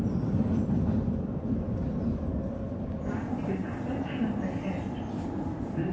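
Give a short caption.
MRT train running, heard from inside the carriage: a steady rumble of wheels on the track with a faint motor whine and a few clicks.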